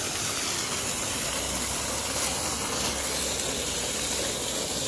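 Steady splashing hiss of a thin jet of sulphur spring water spouting from a small pipe and spattering onto wet stone.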